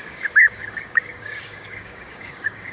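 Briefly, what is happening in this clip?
European bee-eaters calling.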